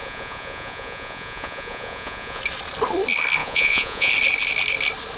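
Small ice-fishing reel being cranked in short stop-start spurts, giving a high buzzing chirr, as a hooked perch is reeled up. The reeling starts about two and a half seconds in.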